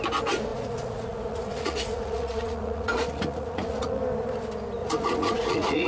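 Honeybees buzzing in a steady hum, over a run of sharp clicks and rubbing scrapes that grow busier in the last two seconds.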